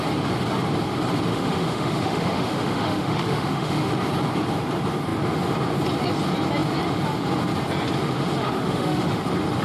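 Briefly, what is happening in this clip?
Steady cabin noise inside a Boeing 747-400 on approach: engine and airflow rumble heard from a window seat over the wing, with the flaps extended.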